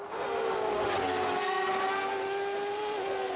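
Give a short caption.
Red Bull RB7 Formula 1 car's 2.4-litre V8 engine running at low speed, its revs dipping and rising with throttle changes.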